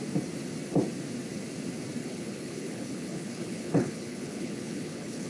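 Steady hiss, broken by a faint knock just under half a second in and two short thumps, about a second in and again three seconds later.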